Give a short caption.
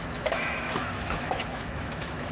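Handling of a handheld battery strapping tool and plastic strap.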